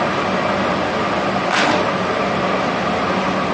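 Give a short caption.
Steady hiss and hum of a Multipro TIG 400D G-TY DC inverter TIG welder and its arc welding steel.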